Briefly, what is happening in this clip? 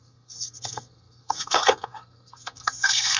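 Paper pages of a ring-bound planner being handled and turned: several short rustles and scrapes.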